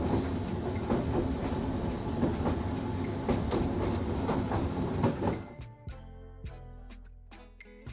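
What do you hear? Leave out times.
Electric passenger train running at speed, heard from the driver's cab: a steady rumble with rail clatter.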